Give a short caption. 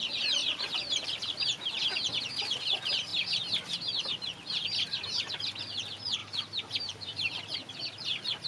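A crowd of ducklings peeping rapidly and without pause as they feed.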